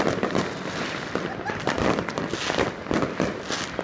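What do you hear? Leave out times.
Fireworks and firecrackers going off all around in a dense, unbroken barrage: many overlapping bangs and crackles, with a few short high whistles.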